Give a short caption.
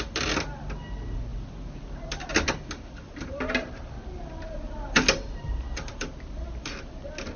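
Plastic casing of a Samsung ML-1660 laser printer being pried and unclipped by hand: scattered clicks and knocks.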